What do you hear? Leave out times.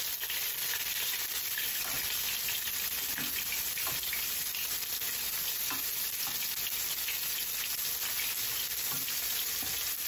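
Eggplant frying in oil in a skillet on a gas stove: a steady sizzle and crackle, with small clicks of metal tongs against the pan as the pieces are turned.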